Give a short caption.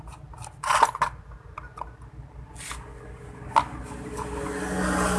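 Screwdriver working the screws out of the terminal-box cover of an electric motor: light clicks and small metal clinks.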